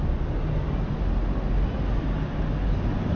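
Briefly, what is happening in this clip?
Urban road traffic: a steady mix of passing vehicles.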